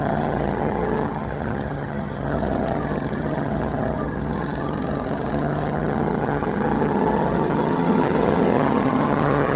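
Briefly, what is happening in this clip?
Go-karts running on a track: the onboard kart's engine rising and falling in pitch as it accelerates and lifts off through the corners, with other karts' engines running alongside.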